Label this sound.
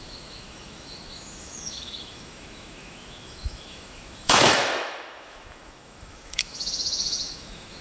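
revolver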